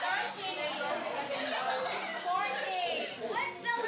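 A group of children and adults talking over one another in a lively, overlapping chatter.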